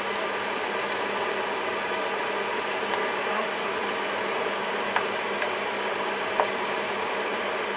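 A steady, even hiss of stovetop cooking, with a few light taps of a spatula against a nonstick frying pan as a creamy mushroom sauce is stirred.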